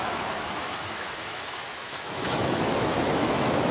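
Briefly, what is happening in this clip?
Ocean surf washing onto the shore, a steady rushing noise.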